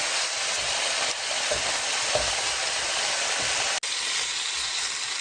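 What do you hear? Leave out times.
Pork pieces sizzling steadily on a hot tabletop grill plate. Occasional soft knocks come from metal tongs and scissors turning and cutting the meat.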